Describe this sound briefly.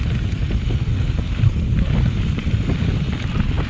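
Steady wind noise buffeting the microphone of a camera on a mountain bike's handlebars during a fast downhill ride, mixed with rumble from the bike rolling over a dirt trail.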